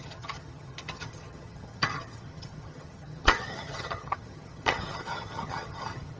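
A rake scraping and dragging over bare soil and gravel in several separate strokes, with a low steady hum underneath.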